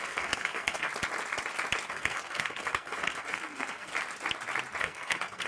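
Audience clapping steadily: dense applause from a crowd of listeners.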